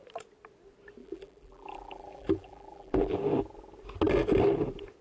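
Muffled sound picked up by an action camera held under river water: a low steady hum with scattered clicks, and two loud rushes of noise about three and four seconds in.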